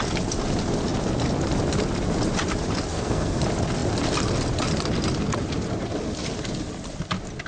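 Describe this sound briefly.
Golf cart driving fast over a bumpy dirt trail: wind noise on the microphone with frequent rattles and knocks as the cart bounces.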